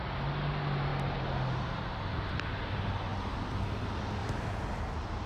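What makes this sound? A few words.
road traffic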